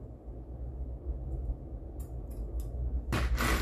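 Scissors snipping lace with a few faint, light clicks, then a louder brushing sound near the end as the lace is pressed flat onto a paper tag, over a low steady room hum.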